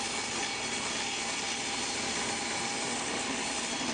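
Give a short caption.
Table saw running, its blade cutting into a pine block that a cordless drill spins on a jig, rounding it into a 3-inch pulley blank.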